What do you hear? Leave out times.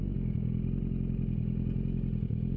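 Yamaha YZF-R1 inline-four sportbike engine running.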